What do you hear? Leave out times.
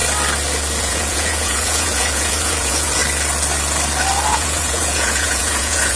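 Borewell drilling rig running with a steady low engine drone while water gushes up out of the freshly struck bore.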